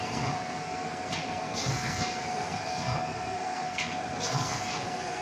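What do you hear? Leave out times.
An automatic cup-filling packaging machine running: a steady whine under a constant stream of mechanical clicks, clacks and low knocks from its moving parts.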